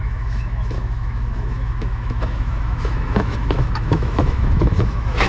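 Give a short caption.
Outdoor market ambience: a steady low hum and background chatter, with a few sharp knocks and rustles as a cardboard shoebox and football boots are handled close to the microphone.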